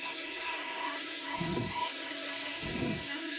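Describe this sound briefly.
A CNC router's Wolfgang Engineering spindle whines steadily at high speed as a fine engraving bit routes traces in a copper-clad circuit board.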